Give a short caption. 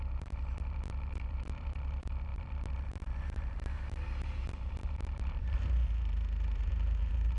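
Snowmobile engine running steadily while riding along a snow trail, heard from the machine itself, with frequent short clicks throughout.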